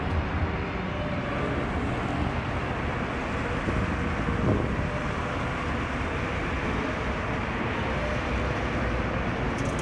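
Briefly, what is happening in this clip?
Road traffic on a busy multi-lane avenue.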